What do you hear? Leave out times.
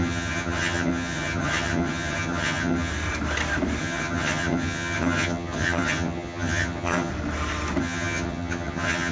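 Epson XP-8500 inkjet photo printer printing a print-head alignment pattern, with a faint run of small ticks and clicks.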